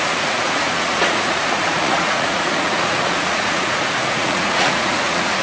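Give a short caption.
Covered hopper cars' wheels rolling slowly through flood water over the track, churning and splashing water in a steady rush, with two brief sharp clicks.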